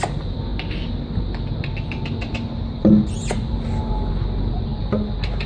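Five-week-old puppies squeaking and yipping faintly as they play, with one short, louder yip about three seconds in.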